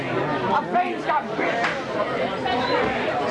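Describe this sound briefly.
Crowd chatter: many people talking at once, with overlapping indistinct voices and no single speaker standing out.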